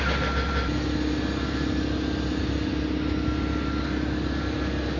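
Steady engine rumble with a low hum, as from a vehicle or machine running, with a couple of faint short beeps.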